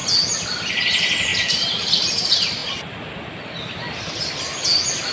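Small birds chirping, with a quick trilled call about a second in and again near the end, over a steady outdoor rushing noise.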